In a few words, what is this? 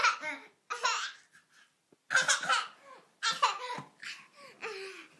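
toddler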